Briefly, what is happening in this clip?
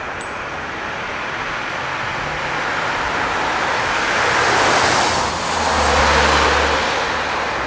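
A car approaches and passes on the road, its noise rising to a peak and falling away, over crickets chirping.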